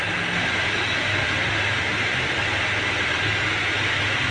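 Toyota 3UR-FE 5.7-litre V8 running steadily, heard close up in the engine bay: an even mechanical whir and hiss over a low hum.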